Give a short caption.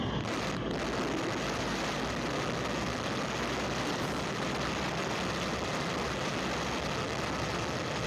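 Loud, steady rush of wind buffeting the microphone, mixed with the whir of a zipline trolley running along its steel cable during a fast descent.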